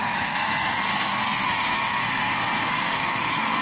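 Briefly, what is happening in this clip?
Wren 44i model turboshaft turbine driving an RC helicopter's main rotor in flight: a steady high turbine whine over the rotor's whoosh, with slow shifts in pitch as the helicopter moves about.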